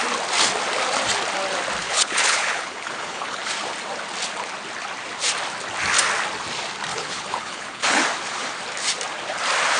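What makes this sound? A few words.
water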